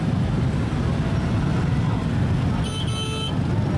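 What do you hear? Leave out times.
Steady rumble of busy road traffic.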